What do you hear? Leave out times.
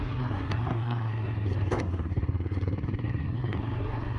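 Honda FourTrax 250 ATV's single-cylinder four-stroke engine running at low speed as it crawls over rough, brushy ground, with a few sharp knocks and scrapes.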